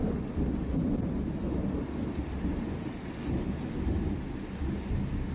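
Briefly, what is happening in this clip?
Steady rain falling through a thunderstorm.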